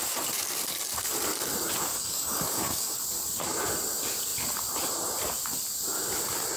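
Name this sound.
footsteps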